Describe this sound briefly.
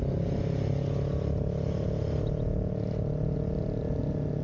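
Motorcycle engine running under way.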